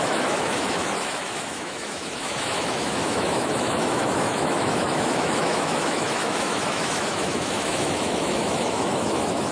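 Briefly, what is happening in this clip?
Ocean surf.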